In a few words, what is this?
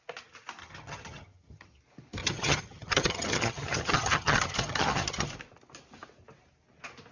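paper bag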